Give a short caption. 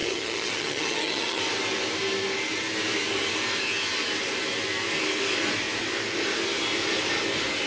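Electric centrifugal blower and motor of a rice-husk furnace running steadily: a loud, even rush of air with a faint wavering hum.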